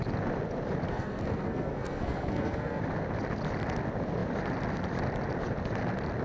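Steady wind rush buffeting the built-in microphone of an 808 #16 keychain camera carried on an AXN Floater RC foam plane in flight.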